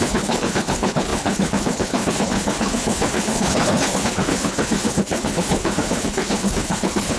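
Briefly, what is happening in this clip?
Steam-hauled train behind BR Standard Class 7 'Britannia' Pacific 70013 Oliver Cromwell running along the line, heard from the carriages: a steady rumble with a fast, even clatter and steam hiss.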